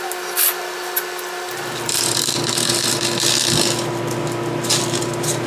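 Rubber screen gasket being pressed into a window screen frame's channel, with a screwdriver and by hand, the screen mesh rustling against the frame: a click about half a second in, then scattered crackling and scraping, and a short burst of scraping near the end.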